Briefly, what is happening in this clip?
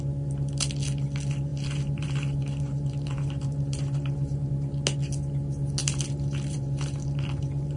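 A block of BSN gym chalk (magnesium carbonate) being crushed and crumbled by hand, giving crisp, dry crunches.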